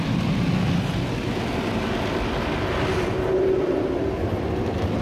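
Esso Tigerwash automatic car wash's rotating brushes scrubbing across the windscreen with water spray, heard from inside the car: a steady, loud rush and rumble, with a brief hum a little past three seconds in.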